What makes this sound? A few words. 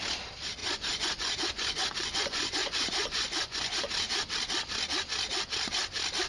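saw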